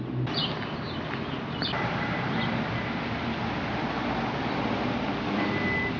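Street traffic noise, a steady wash of passing vehicles, with a faint short high beep twice.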